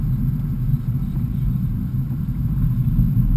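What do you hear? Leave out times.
BMW E46 driving along at a steady cruise, heard from inside the cabin: a continuous low rumble of engine and tyre noise that swells and eases slightly.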